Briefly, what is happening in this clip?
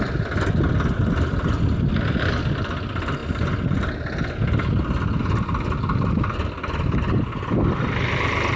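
Swaraj 744 XT tractor's three-cylinder diesel engine running under load while pulling a fully loaded trolley.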